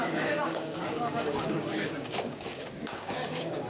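Many voices talking and shouting over one another during a kabaddi raid, with a few sharp clicks about two to three seconds in.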